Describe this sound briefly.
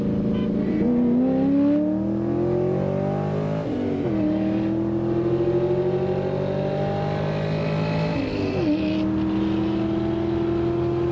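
Car engine heard from inside the cabin, revving hard under full-throttle acceleration, its pitch climbing and breaking at gear shifts.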